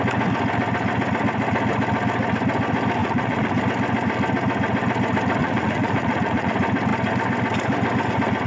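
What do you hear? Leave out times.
Small engine of a motorized outrigger boat (bangka) running steadily at an even speed.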